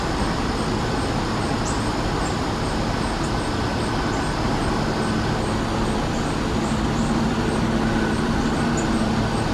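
Steady outdoor background din with a low hum, like distant traffic. Over it a faint, high tick repeats evenly at a little over two a second, and a few short, high chirps are scattered through.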